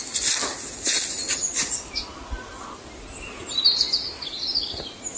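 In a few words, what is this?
footsteps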